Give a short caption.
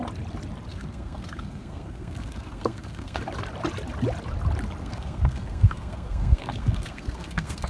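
Small waves lapping and splashing against the rocks at the water's edge, with scattered low thumps and light clicks.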